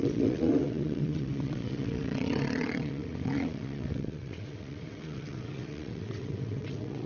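Street traffic close by: small motorcycle or tricycle engines running, with a swell as one revs and passes about two and a half seconds in.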